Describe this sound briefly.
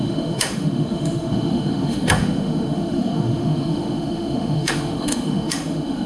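Small, sharp metallic clicks of a dimple pick working the pins of a seven-pin brass dimple-key euro cylinder under tension.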